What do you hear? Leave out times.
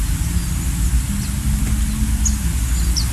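A cow lowing.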